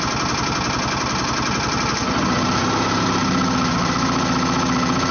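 Small 7-horsepower generator engine running on wood gas, cold and starved by a slow gas flow, struggling to keep running. About two seconds in its note steadies and grows slightly louder as the air mixture is adjusted.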